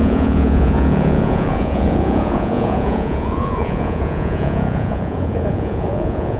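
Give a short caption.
Street traffic: vehicles and motor scooters passing.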